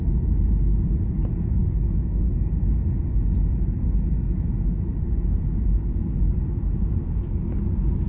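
Steady low rumble of a jet airliner in flight, heard inside the cabin: the drone of engines and rushing air.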